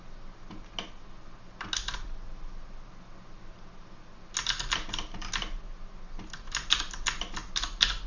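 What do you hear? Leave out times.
Computer keyboard keystrokes.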